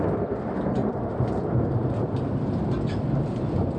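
Thunder rumbling from a thunderstorm. It breaks in suddenly and rolls on deep and steady for several seconds.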